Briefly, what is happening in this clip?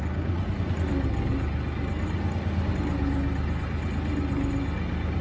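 Massey Ferguson 5245 tractor's three-cylinder diesel engine running steadily at a constant low speed, with a deep, even rumble.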